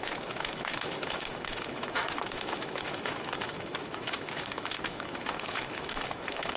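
Wood fire crackling in a fireplace: irregular pops and snaps from the burning logs over a faint hiss, with one sharper pop near the end.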